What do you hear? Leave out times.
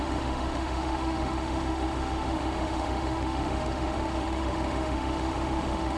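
An airbrush air compressor and a heater running together as a steady machine drone with several steady tones.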